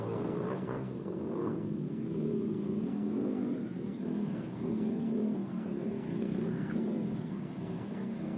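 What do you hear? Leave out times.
Motorcycle engine running and revving during stunt riding on the rear wheel, its pitch rising and falling, with crowd voices around it.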